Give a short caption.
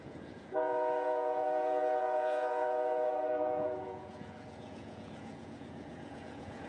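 Horn of a GE C40-8 diesel locomotive sounding three blasts.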